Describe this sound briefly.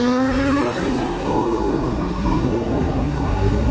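Nissan GT-R Alpha 10X's twin-turbo V6, heard from inside the cabin, pulling hard at full throttle: the engine note climbs steadily with two brief dips as it shifts up a gear, under a thin steady high whistle.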